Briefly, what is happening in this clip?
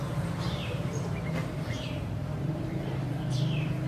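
Short, high bird chirps scattered throughout over a low background hum.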